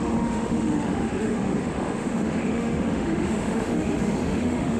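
Steady rumble and hum of the Bhrigu Superfast Express's red LHB passenger coaches alongside the platform.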